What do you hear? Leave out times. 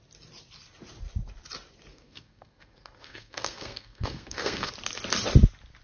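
Fluffy slime with small foam beads being squeezed, folded and stretched by hand: sticky crackling and tearing as it is worked and pulled apart.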